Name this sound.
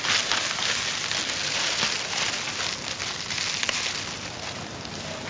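rustling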